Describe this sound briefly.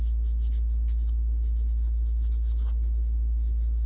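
Graphite pencil scratching on sketchbook paper in many short, irregular shading strokes, over a steady low hum.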